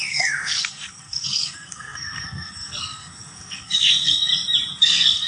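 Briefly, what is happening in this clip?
A steady, shrill insect chorus.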